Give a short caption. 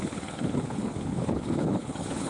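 Strong wind buffeting the microphone, a dense rumble that swells and drops in gusts.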